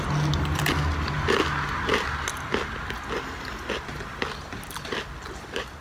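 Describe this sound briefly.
A person biting and chewing a pretzel.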